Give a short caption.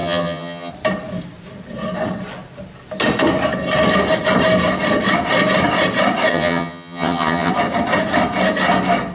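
A metal pot scraping and grinding against a metal fireplace grate in several long spells.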